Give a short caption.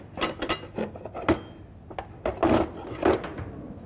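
Kitchen clatter of a baking tray and dishes being handled.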